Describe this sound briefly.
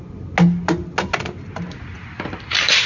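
Hard objects knocking and clattering as they are handled: a few separate sharp knocks, one with a short hollow ring.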